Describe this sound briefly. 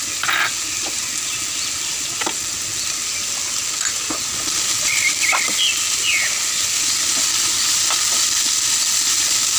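Shredded cabbage and carrot sizzling steadily in hot oil in a frying pan.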